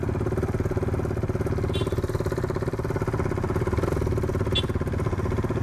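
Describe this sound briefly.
Motorcycle engine running steadily at an even cruising speed, heard from on the bike while riding.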